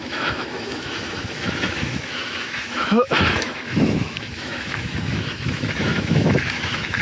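Mountain bike riding fast down a dirt singletrack: tyres rumbling over the dirt and wind buffeting the camera microphone, rising and falling in waves. A brief sharp rising sound cuts in about halfway through.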